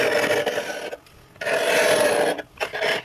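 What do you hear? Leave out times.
A big metal spoon scraping flaky frost off the inside walls of a freezer, in a run of irregular strokes.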